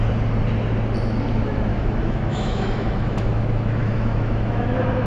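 Airport terminal ambience: a steady low hum over a wash of background noise, with a few short, high clinks.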